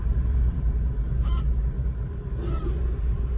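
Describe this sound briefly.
Steady low road and engine rumble inside a Mercedes-Benz car's cabin at highway speed.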